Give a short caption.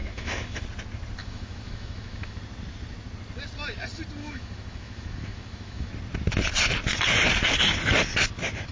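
A quad's engine running steadily under load as it pulls on a tow rope hitched to an SUV stuck tilted in a ditch.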